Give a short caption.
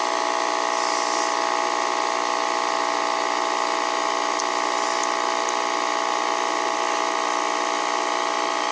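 Steady electric hum of an aquarium pump, several fixed tones running unchanged.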